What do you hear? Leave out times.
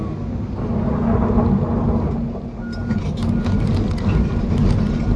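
John Deere 350G excavator heard from inside its cab: the diesel engine runs steadily under load while the hydraulics rise and fall in pitch as the boom and bucket work.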